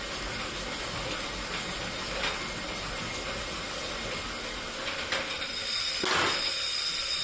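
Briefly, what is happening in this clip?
Wahoo KICKR Core direct-drive smart trainer whirring steadily as a bike is pedalled on it.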